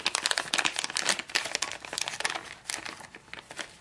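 Clear plastic bags crinkling as they are handled: a dense crackle that thins out near the end.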